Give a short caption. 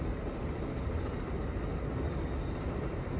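Steady rumble and rail noise inside a passenger train coach running at speed.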